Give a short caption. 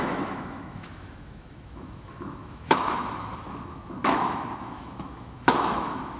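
Tennis rally.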